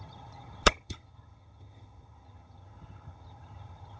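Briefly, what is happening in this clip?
A single suppressed shot from a CZ452 .22LR rimfire rifle firing a subsonic round.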